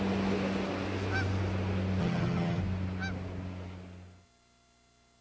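Shoreline ambience: a steady rushing wash with a low hum underneath, and two short bird calls, about a second and a half and two and a half seconds in. The whole fades out about three-quarters of the way through.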